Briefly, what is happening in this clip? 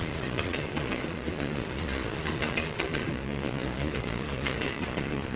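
Freight train rolling past steadily, a continuous rumble with wheels clicking over the rail joints.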